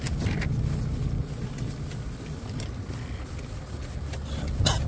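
Small open boat's motor running with a steady low rumble, and a short sharp knock near the end.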